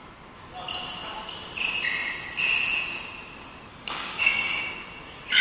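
Court shoes squeaking on the hard floor of a badminton hall as players push off and stop: about six short, high squeaks that come suddenly and grow louder, the loudest near the end. One short sharp tap comes past the middle.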